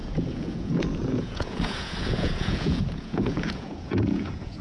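Irregular knocks and bumps in a canoe as people move about and handle the catch, with a brief hiss about two seconds in and a heavier thump about four seconds in.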